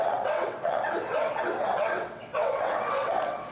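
Several shelter dogs barking at once in kennel runs, an unbroken din of overlapping barks and yips.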